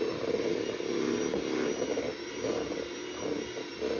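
Electric hand mixer running at a steady whine, its beaters creaming butter and sugar in a glass bowl.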